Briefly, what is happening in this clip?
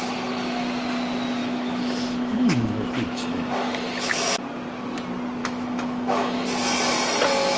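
Clicks and knocks of metal parts as a throttle body is worked free and lifted off the inlet manifold.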